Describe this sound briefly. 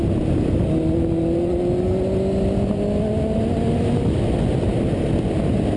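Sport motorcycle engine heard from an onboard camera, running hard with its pitch rising and falling as the rider works the throttle, over a steady rush of wind.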